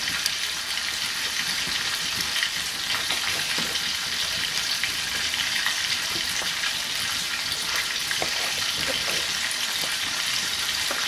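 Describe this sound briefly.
Steady sizzling hiss with small crackles from a wood fire in an open hearth with cookware set over it, and a few soft taps of a knife on a wooden cutting board.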